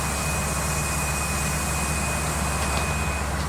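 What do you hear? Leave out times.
City bus running, heard from inside.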